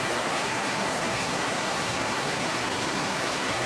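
Steady rush of running water from the aquarium tanks' filtration, even and unbroken, with a faint high steady tone over it.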